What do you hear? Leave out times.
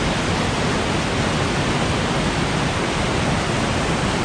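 Rocky mountain creek rushing and cascading over boulders.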